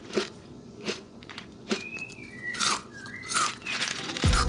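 Crispy fried shredded young papaya, coated in tapioca and rice flour batter, being bitten and chewed: a series of sharp, separate crunches, roughly one a second.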